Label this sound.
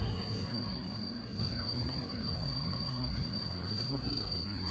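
cricket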